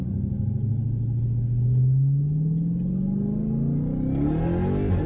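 Jeep Grand Cherokee Trackhawk's supercharged 6.2-litre V8 under hard acceleration, heard inside the cabin. The engine note climbs steadily in pitch.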